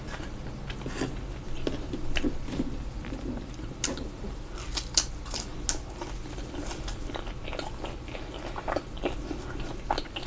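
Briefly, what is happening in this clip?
A person chewing and biting fast food close to the microphone, with scattered sharp mouth clicks and soft crunches.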